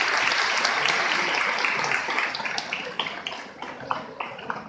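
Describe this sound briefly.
Crowd of students applauding.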